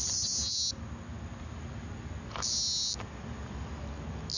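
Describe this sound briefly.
A dying cicada buzzing in three short, high-pitched bursts.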